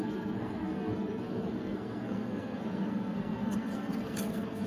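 A steady low mechanical hum, like a motor running, with an even noise over it.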